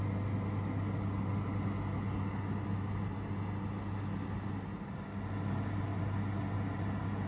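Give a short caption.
Electric oven's fan motor running with a steady hum.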